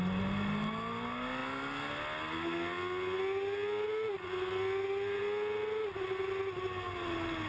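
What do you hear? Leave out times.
Sports motorcycle engine at track speed, heard from a camera on the bike. Its note rises and falls with the throttle through the corners, broken by a few sharp dips at gear changes, over a steady rush of wind.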